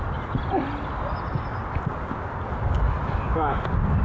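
Outdoor background rumble with a few light knocks spread through it, and a brief voice near the end.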